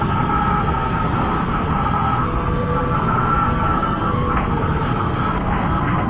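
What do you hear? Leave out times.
Experimental dark-ambient noise drone.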